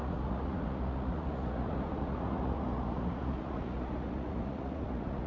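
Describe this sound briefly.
City street traffic: a steady rumble of cars on the road.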